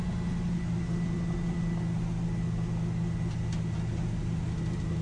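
6-litre LS V8 of a 1965 Chevrolet C10 pickup running at a steady cruise, heard from inside the cab: a deep, even drone through a single-chamber Flowmaster exhaust that dumps out the sides.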